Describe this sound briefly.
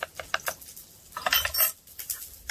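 A teaspoon and cooking utensils clinking and tapping against a Dutch oven and jars in scattered light knocks.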